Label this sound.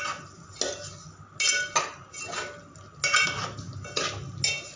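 pot stirring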